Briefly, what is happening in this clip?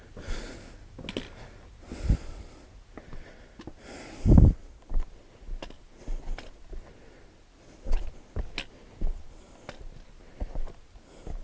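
Footsteps crunching and scraping on rocky ground, with irregular knocks throughout.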